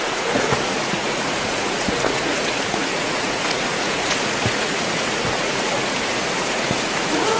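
Steady rain falling on rainforest foliage, with scattered drops ticking close by.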